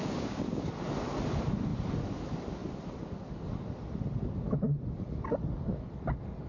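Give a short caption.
Rushing water and breaking surf as a foil board rides a small wave, with wind buffeting the camera's microphone.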